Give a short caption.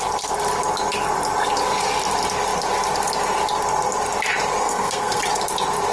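Kitchen tap running into a sink, with water splashing and dripping off latex-gloved hands as they are scrubbed with a sponge under the stream.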